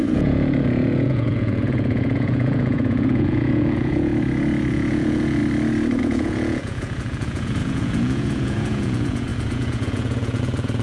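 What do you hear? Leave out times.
An engine running steadily.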